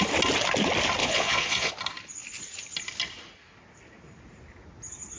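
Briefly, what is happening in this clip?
Hooked coastal cutthroat trout thrashing and splashing at the water's surface as it is brought to the net.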